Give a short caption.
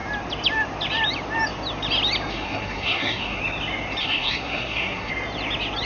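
Many birds chirping and chattering, with short high calls overlapping throughout.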